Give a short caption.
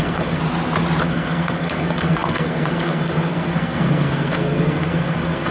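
Handling noise and rustling: scattered small clicks and scrapes.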